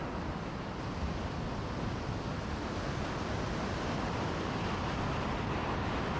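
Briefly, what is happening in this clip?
Ocean surf breaking close by and washing up a sandy beach: a steady rushing noise with no distinct events.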